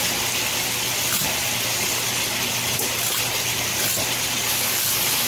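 Chef's knife chopping fresh herbs on a bamboo cutting board, about seven separate strokes at uneven intervals. Under them, the steady sizzle of ground bison frying in a pan on high heat.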